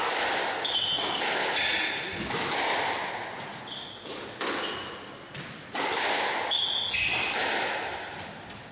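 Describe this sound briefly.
Squash rally on a glass-backed court.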